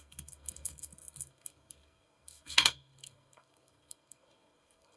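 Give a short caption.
Small clicks, taps and scrapes of hands and a precision screwdriver working on a plastic baby monitor camera housing while its circuit board is prised out.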